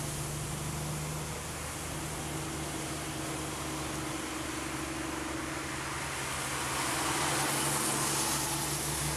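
Tractor-trailer diesel engine running with a steady low hum as the rig passes slowly, with tyres hissing on the wet road. The road noise grows louder near the end.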